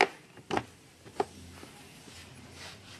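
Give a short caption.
Hard plastic knocks and clicks from a Toyota Prius rear brake light lens assembly being handled and worked into place: about a dozen sharp taps at uneven intervals.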